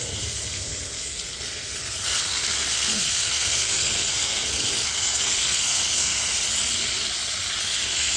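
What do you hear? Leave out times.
Pieces of venison frying in a skillet on a portable butane camp stove.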